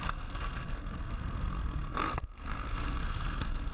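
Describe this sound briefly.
Kawasaki KX450F motocross bike's single-cylinder four-stroke engine revving up and down as it is ridden hard around a dirt track.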